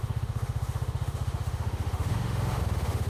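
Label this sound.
ATV engine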